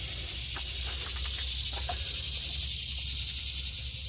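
Steady high hiss of an insect chorus, with a few faint clicks and taps in the first two seconds as hands work at the diesel engine's fuel filters.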